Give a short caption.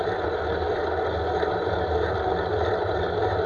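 Steady riding noise from a road bike: wind rushing over the handlebar camera's microphone and tyres humming on asphalt, mixed with motor traffic on the road.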